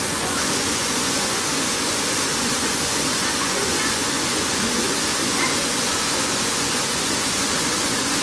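Waterfall pouring onto rocks: a steady, even rush of falling and splashing water.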